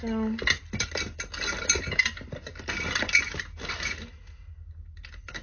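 Plastic makeup containers and compacts clattering and clinking as someone rummages through a basket of makeup. A dense run of clicks and knocks lasts a few seconds, then a few scattered knocks come near the end.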